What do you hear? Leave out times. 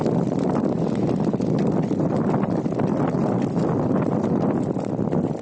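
Wind rushing over the microphone of a moving two-wheeler, a steady low rumble.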